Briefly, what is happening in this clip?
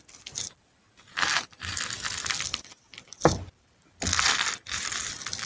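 Fork stirring and kneading sticky emmer sourdough in a glass bowl.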